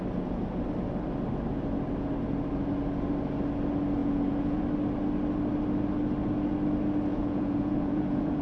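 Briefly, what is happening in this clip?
Car engine and road noise heard from inside the cabin while driving on a city road. The engine note dips slightly.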